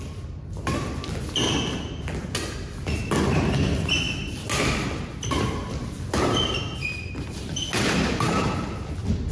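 Doubles badminton rally: rackets strike the shuttlecock about a dozen times, starting about one and a half seconds in and coming every half second to a second. Short high squeaks of court shoes on the mat fall between the strikes, and each hit echoes in the hall.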